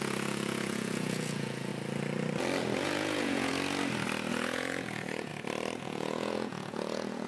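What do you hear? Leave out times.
A 150cc GY6 single-cylinder four-stroke scooter engine idling steadily just after a cold start.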